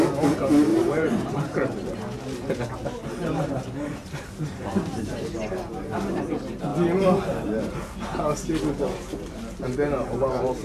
Bratislava-Petržalka, Slovenská republika - At the Alien Police Department II
Queueing at Bratislava's Alien Police Department
Bratislavský kraj, Slovensko, European Union